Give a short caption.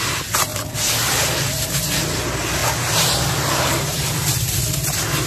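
Hands stirring and scraping wet, gritty sand and water around a plastic tub, a steady rough scraping and swishing.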